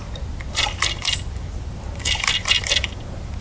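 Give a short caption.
Slow twitch-and-reel retrieve of a Lizard Fishing Buster topwater stick lure.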